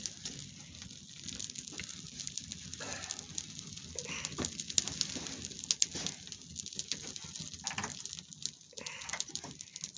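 A fire of dry twigs and small branches crackling, with many quick, irregular snaps and pops as the thin wood burns.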